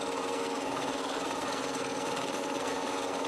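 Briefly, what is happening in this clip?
Electric air compressor with a three-cylinder piston pump running steadily, giving an even mechanical hum that holds its pitch.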